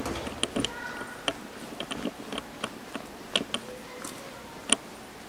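Footsteps clicking on hard pavement: the irregular steps of several people walking, with sharp taps about every half second.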